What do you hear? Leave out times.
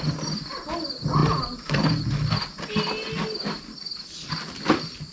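Crickets chirping in a steady, regular high-pitched pulse, with scattered knocks and rustles from work on a farm wagon.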